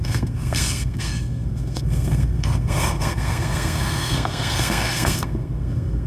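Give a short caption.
A vinyl record slid against its paper inner sleeve while being handled: paper rubbing and rustling.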